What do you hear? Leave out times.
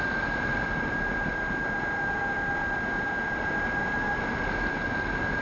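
Multiplex FunCub model plane's electric motor and propeller in cruise flight, a steady high whine over a constant rush of air, picked up by a camera mounted on the plane.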